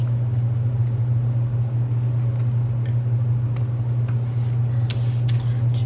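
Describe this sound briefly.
Paper planner stickers being handled, peeled and pressed onto planner pages.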